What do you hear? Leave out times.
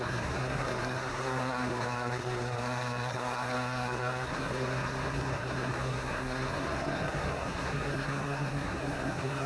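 Yuneec Q500 Typhoon quadcopter's electric motors and propellers humming steadily, picked up by the camera on the drone itself.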